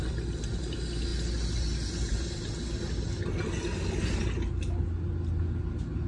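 Water bubbling steadily in a Glass Lung mason jar bong as smoke is drawn through it on a long hit.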